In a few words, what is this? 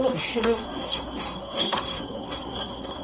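light switch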